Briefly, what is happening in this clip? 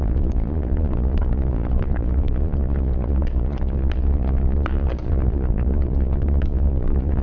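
Wood fire burning: a steady low rumble of flames with frequent sharp crackles and pops from the burning sticks.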